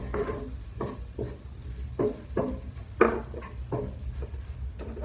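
A wooden spoon stirring and scraping mince sauce in a metal frying pan, about ten uneven strokes, over a light sizzle of frying.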